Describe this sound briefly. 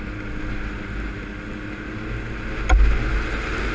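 Yamaha snowmobile engine running along a trail.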